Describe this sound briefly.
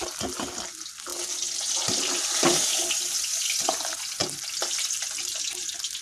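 Hot oil sizzling in a metal kadai after frying fish heads, with scattered scrapes and clinks of a metal spatula against the pan and plate as the heads are lifted out.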